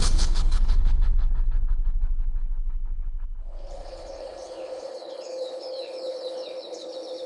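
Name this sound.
ambience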